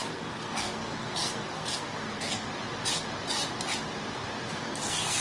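Small metal tool scraping along the edge of a freshly poured acrylic panel in short, repeated strokes, roughly one every half second to second, with a longer, louder scrape about five seconds in.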